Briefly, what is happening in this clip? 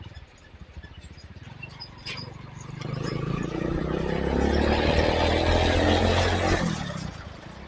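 Honda Tiger single-cylinder motorcycle riding in traffic.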